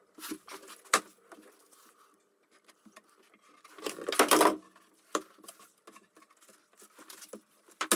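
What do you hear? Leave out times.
Woodworking sounds: plywood strips being handled and fitted onto a cabinet top, with many sharp knocks and clicks, and a pneumatic brad nailer in use.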